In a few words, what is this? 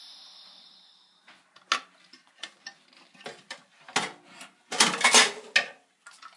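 pressure cooker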